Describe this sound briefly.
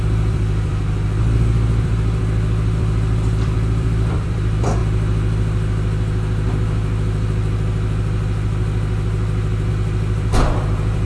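BMW E92 M3's S65 V8 idling steadily through its stock exhaust while warming up after a cold start, the idle wavering slightly now and then.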